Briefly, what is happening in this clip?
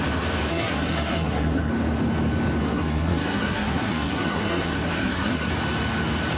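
Steady drone of ship's engine-room machinery.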